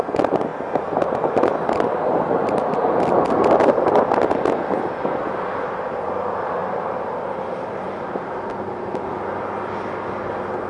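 Boeing 737-800's CFM56-7B jet engines at high thrust, the jet blast crackling and rumbling loudest about three and a half seconds in, then settling into a steadier roar with a held whine.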